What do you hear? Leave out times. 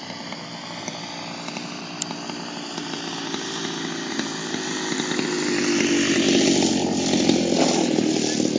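Single-cylinder two-stroke gasoline engine (DLE 55cc) of a giant-scale RC aerobatic plane in flight: a steady buzz, faint while the plane is far off and growing louder as it comes in low.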